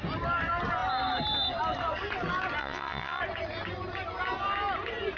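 Football spectators shouting and cheering over one another during a play, many voices at once, over a low outdoor rumble. A brief high whistle sounds about a second in.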